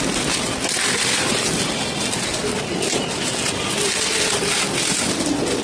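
Dry red dirt chunks crumbling and crunching in bare hands, with loose grit sifting down onto more dirt: an irregular run of sharp, gritty crackles.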